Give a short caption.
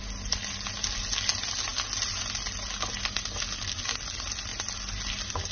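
Sliced garlic sizzling in hot cooking oil in a nonstick pan, with scattered crackles and pops.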